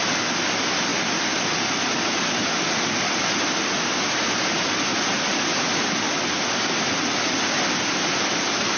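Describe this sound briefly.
Debris flow of mud and rock moving down a morainic slope: a loud, steady rushing noise without a break.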